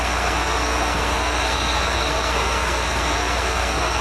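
Tsugaru-21 diesel railcar idling while standing at the platform: a steady low engine hum that does not change. A brief, faint, high trill comes about two seconds in.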